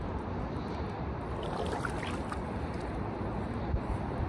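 Wind rumbling on the microphone, with a single close thump about four seconds in as the angler steps up beside the camera.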